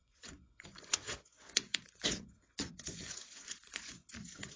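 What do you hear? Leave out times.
Hands kneading, squeezing and folding soft slime mixed with foam beads, giving wet squishing with quick clicks and crackling. It comes in bursts with silent pauses in between.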